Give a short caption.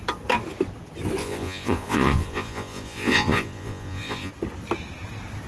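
Irregular clicks and knocks of hard plastic and metal as the gas tank of a Troy-Bilt TB230 lawn mower is fitted back onto its engine by hand.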